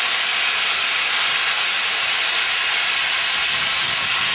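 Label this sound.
steam locomotive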